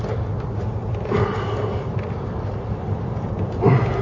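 Socket wrench working a stiff spark plug out of a Honda Steed's cylinder head, giving faint clicks and a brief scraping noise about one and a half seconds in. The plug is tight because it has not been removed for a long time.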